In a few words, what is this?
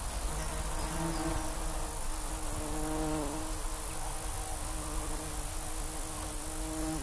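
flying insect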